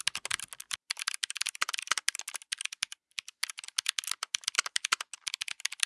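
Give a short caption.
Fast, continuous typing on a 60% mechanical keyboard with GMK Pulse keycaps.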